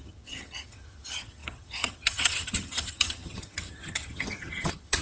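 Small dog's claws clicking quickly and irregularly on bare wooden floorboards as a Yorkshire terrier scampers about. The clicking starts in earnest about one and a half seconds in.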